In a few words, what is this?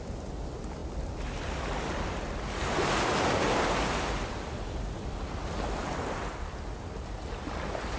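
ocean waves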